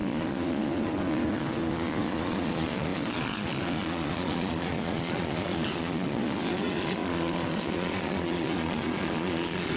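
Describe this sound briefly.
A pack of dirt bikes and ATVs riding together: several engines run and rev at once, their pitch rising and falling. The sound is heard close up from aboard one of the quads.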